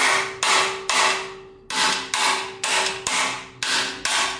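Hammer blows on a steel rear trailing arm, driving a new suspension bushing into its eye. About ten ringing metal strikes, roughly two a second, with a short pause after the third.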